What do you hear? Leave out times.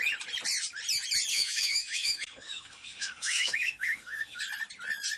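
Cockatiels chirping and whistling in quick, dense runs of calls.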